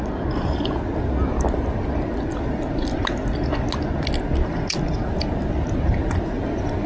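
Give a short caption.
A person chewing food close to the microphone.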